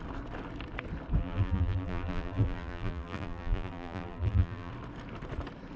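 Bicycle rolling fast downhill on a dirt and gravel road: tyres crunching over loose stones, with the bike rattling and many small knocks over a steady low rumble.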